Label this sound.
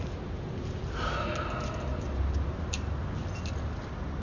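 keys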